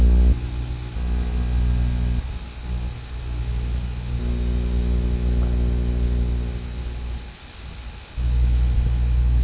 television tv on off CRT buzz close
recorded with Sony PCM-D50, Tascam DAP1 DAT with AT835 stereo mic, or Zoom H2